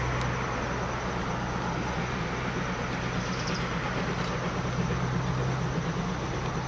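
Steady noise of cars passing on a road beside the railway, mixed with the distant running of the D51 498 steam locomotive as it approaches.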